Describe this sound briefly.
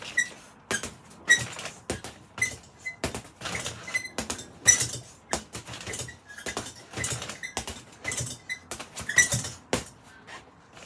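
Boxing gloves punching a hanging heavy bag.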